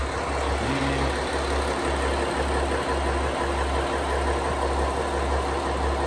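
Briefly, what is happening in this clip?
Diesel engine of a JR Kyushu KiHa 47-series railcar idling at a standstill: a steady low throb with an even pulse.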